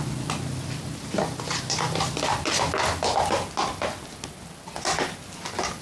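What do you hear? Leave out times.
Plastic spoon stirring and scraping a thick slime mixture in a plastic tub.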